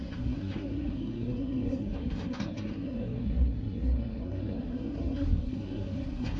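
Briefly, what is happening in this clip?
Kobelco SK200 hydraulic excavator's diesel engine and hydraulics running steadily under load, heard from inside the cab, with a held droning whine.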